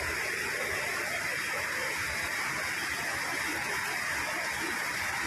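Steady, even rush of a rain-swollen river in flood.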